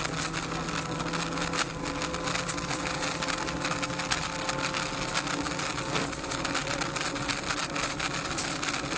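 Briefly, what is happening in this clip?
Honda Civic rally car's engine pulling hard at high revs, heard from inside the cabin, its pitch climbing slowly and stepping abruptly a few times as gears change. Loose-gravel road noise and scattered knocks under the car run throughout.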